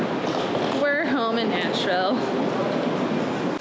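Steady hum of a large airport terminal hall, with faint voices in the background.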